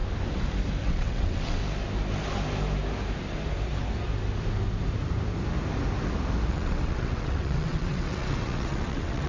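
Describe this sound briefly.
Steady road traffic rumble from the highway overhead and the road beside the footpath, heard inside a concrete underpass.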